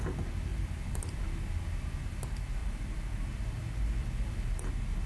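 A handful of sharp computer mouse clicks, irregularly spaced, from Format Painter being applied to text, over a steady low background rumble.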